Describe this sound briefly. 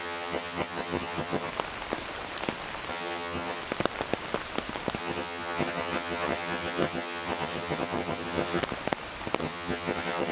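Steady rain falling.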